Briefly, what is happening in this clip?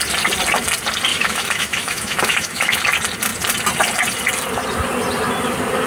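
Cauliflower florets frying in hot oil in a wok, a crackling sizzle with sharp pops.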